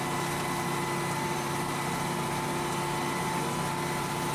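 Case 4690 tractor's diesel engine running steadily as the tractor drives along, heard from inside the cab: an even drone with a few fixed, humming tones over it.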